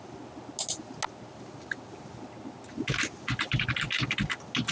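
Soft computer-keyboard typing as a password is entered: two isolated clicks about a second in, then a quick run of keystrokes from about three seconds in.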